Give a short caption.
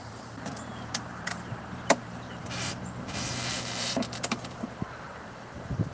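Knocks, clicks and scraping as the hinged wooden lid of a beehive is handled and opened.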